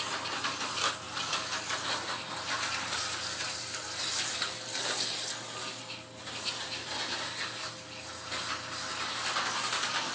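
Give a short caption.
HO-scale Tyco slot car on a 440x2 chassis running laps on plastic track.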